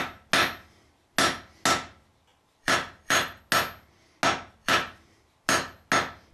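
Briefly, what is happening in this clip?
Hand hammer striking red-hot leaf-spring steel on an anvil, forging a chisel handle.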